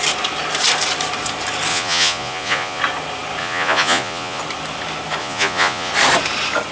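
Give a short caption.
Scattered light clicks and knocks at an irregular pace: hands working at a wooden board fence.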